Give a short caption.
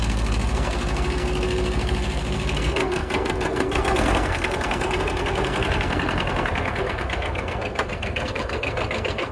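A 16-horsepower compact tractor's small diesel engine runs with a rapid, even clatter as the tractor drives.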